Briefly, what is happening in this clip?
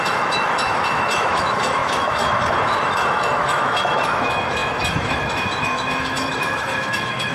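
A truck engine and road traffic pass.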